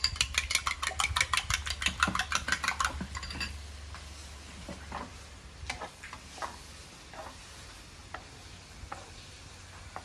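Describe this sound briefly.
Eggs being beaten with a metal spoon in a ceramic bowl.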